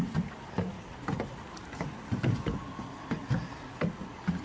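Footsteps of an adult in slide sandals and a small child climbing a steel staircase: a run of irregular knocks on the treads, about two to three a second.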